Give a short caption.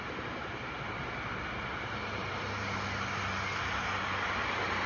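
Road traffic: cars driving past on the street below one after another.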